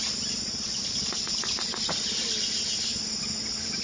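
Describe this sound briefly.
Steady high-pitched insect chorus, with two short runs of rapid clicks.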